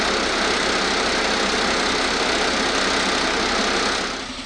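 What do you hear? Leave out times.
Fire engines' engines running steadily at idle.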